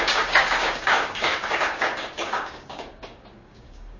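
Audience applauding: a dense patter of many hands clapping that thins to a few scattered claps and dies away about three and a half seconds in.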